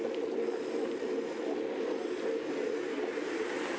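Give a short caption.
Steady riding noise of a bicycle moving along a road: a constant rushing hum from the tyres and wind on the microphone, with light ticking from the drivetrain.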